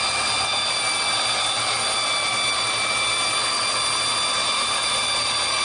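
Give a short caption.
Treadmill motor whining steadily under the moving belt.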